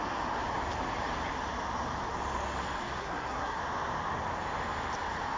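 Steady street traffic noise, even and unbroken, with a low rumble underneath.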